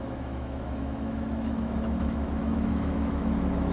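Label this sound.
machine hum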